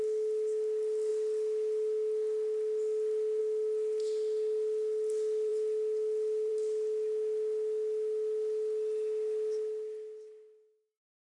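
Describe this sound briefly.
A single steady, pure mid-pitched tone, held at an even level with no decay.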